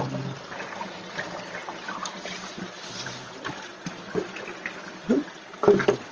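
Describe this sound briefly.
Tap water running steadily into a plastic bowl of ice water, with scattered sharp knocks and clicks from a knife and hands working a carp on a wooden cutting board.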